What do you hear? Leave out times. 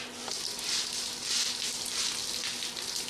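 Water from a hose splashing over an Asian elephant's hide as it is scrubbed by hand with a rectangular scrubbing block.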